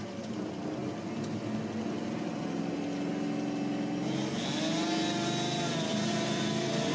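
Chainsaw engine running and revving, its pitch climbing and then holding higher from about four seconds in, getting gradually louder.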